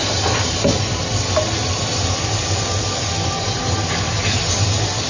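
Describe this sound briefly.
A glass mug and a bottle being handled and tipped together.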